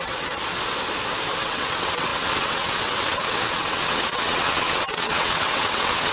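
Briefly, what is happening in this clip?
Vacuum cleaner running.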